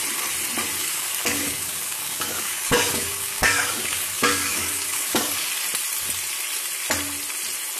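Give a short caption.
Capsicum, onion and tomato pieces sizzling in mustard oil in a metal kadhai, a steady frying hiss.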